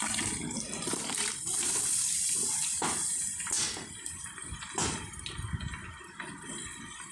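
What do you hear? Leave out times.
Hot dye bath streaming and splashing back into a large metal pot as a wet skein of wool is lifted out of it and left to drain.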